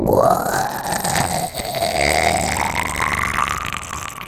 Sound effects > Animals
zombie growl 1
vocal zombie growl
goblin, groan, growl, monster, throat, zombie